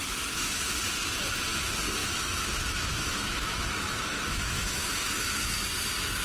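Steam locomotive hauling a train slowly away from a station: a steady hiss of steam with the low rumble of the train, growing a little louder near the end.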